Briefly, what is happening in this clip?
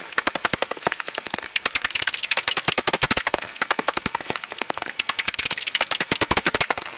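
Japanese house bat (Pipistrellus abramus) calls.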